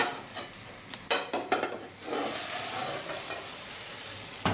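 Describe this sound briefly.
Metal frying pan and lid knocking and clattering as a courgette frittata is turned over with the lid.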